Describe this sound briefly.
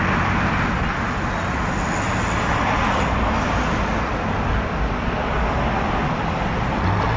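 Street traffic: vehicles passing by with tyre and engine noise that swells and fades a few times over a steady low engine hum.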